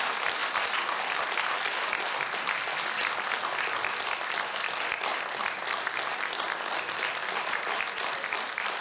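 Audience applauding: a dense, steady clapping of many hands.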